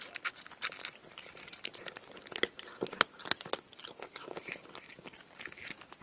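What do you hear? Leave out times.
A person chewing raw cucumber: irregular crunches and chewing clicks.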